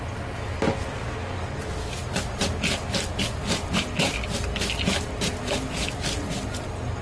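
A hand squeezing and mixing raw minced beef with diced onion, tomato and peppers in a wooden bowl: a faint run of irregular wet squishes and clicks, after a single knock about half a second in.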